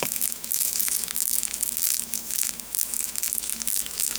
Sound effects > Natural elements and explosions
Sausage meat being squished by hand. Recorded in 2009, probably with a Sennheiser ME66 microphone.